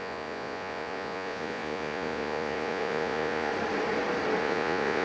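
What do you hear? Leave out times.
Electric locomotive hauling passenger coaches along a station platform.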